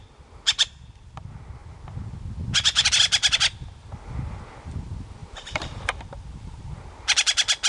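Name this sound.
jay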